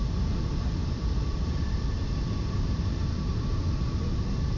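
Steady, loud cabin noise of a military transport aircraft in flight: engine noise and rushing air inside the cargo hold, with a faint steady hum.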